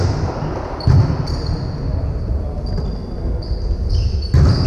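Volleyball rally in a gym: the ball is struck hard about half a second in and again near the end, with short high squeaks of sneakers on the court floor and voices in the hall.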